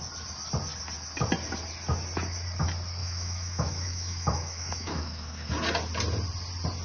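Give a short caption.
Insect chorus chirring steadily at a high pitch.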